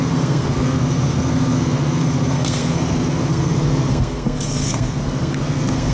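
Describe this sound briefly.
TIG welding on a steel frame.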